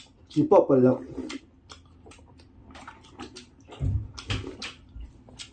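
Close-miked eating noises: slurping, chewing and wet mouth sounds, with light clinks of dishes, loudest a little after three and a half seconds in.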